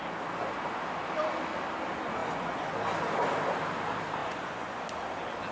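Steady outdoor background noise with faint, distant shouts of rugby players during play, and one sharp click near the end.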